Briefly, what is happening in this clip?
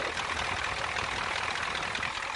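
Ford 7.3L IDI V8 diesel idling with a knock, in a 1988 F250 whose engine is knocking and has a leaking high-pressure fuel line.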